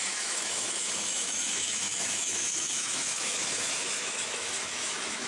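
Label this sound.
model train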